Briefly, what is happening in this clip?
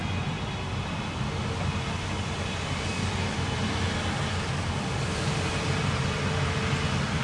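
Diesel-electric freight locomotives of a Union Pacific train running, a steady low rumble.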